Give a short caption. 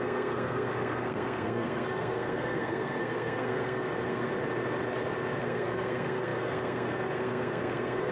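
Millport Rhino III CNC bed mill running a program: its inverter-driven spindle turns at speed with a steady hum and a high, even whine. A few faint ticks come through along the way.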